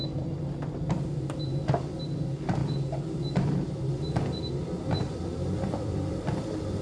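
Treadmill running with a steady motor hum and footfalls on the moving belt about twice a second. Short high beeps come from the console as its buttons are pressed, about ten times through, in step with the incline being raised.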